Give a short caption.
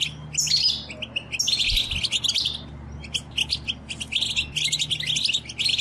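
A group of European goldfinches chattering in bouts of rapid, high-pitched twittering calls, with short pauses between the bouts.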